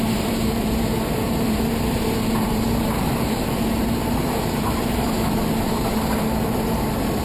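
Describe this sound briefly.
Steady drone of a Great Lakes freighter's engines as the ship passes close alongside: a low hum with a few steady overtones over a noisy rumble.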